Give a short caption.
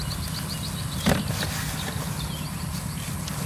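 A few sharp knocks, about five in all, as salted raw fish steaks are picked up and set down on a stainless steel tray, over a steady low hum.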